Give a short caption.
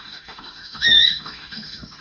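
Three short, high-pitched chirps, spaced far apart, over faint room noise.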